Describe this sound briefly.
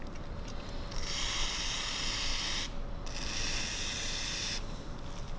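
The O-ring groove of a BMW S54 Vanos cup being cleaned.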